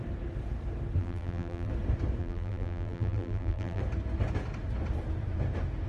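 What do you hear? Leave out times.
Tram running at speed on forest track, heard from inside the vehicle: a steady rumble of wheels on rail.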